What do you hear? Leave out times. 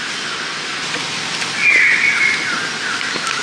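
Wild birds calling.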